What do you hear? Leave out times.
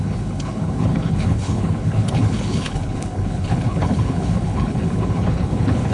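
Jeep engine running steadily at low trail speed, heard from inside the vehicle.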